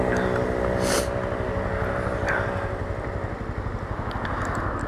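Motorcycle engine running while riding, with wind and road noise; its steady engine note fades into the road noise about three and a half seconds in.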